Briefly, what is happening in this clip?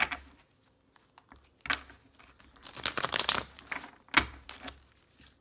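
A deck of fortune-telling cards being shuffled and handled.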